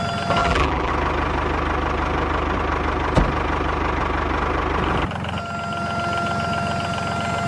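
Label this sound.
electric motor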